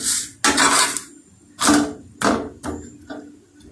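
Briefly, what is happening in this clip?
Metal slotted spatula scraping and pressing a flatbread against an iron tawa.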